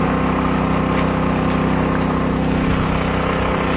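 An engine running steadily at idle: a constant hum holding several fixed tones, with no change in speed.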